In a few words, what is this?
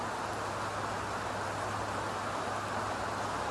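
rain, golf club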